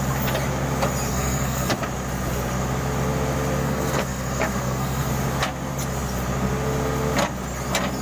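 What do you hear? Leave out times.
Case N Series backhoe loader's diesel engine running steadily under load while the backhoe digs.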